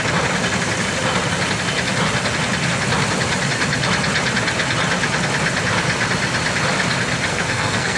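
1907 Avery 18 hp undermounted steam traction engine pulling a plow under load, its exhaust chuffing in a quick, steady rhythm.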